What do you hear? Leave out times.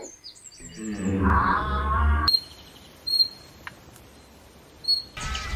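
A string of short spliced animal-call clips with abrupt cuts between them.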